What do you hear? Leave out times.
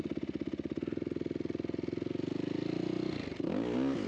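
Supermoto motorcycle engine heard from on board, revving up and dropping back again and again as it rides through a run of curves.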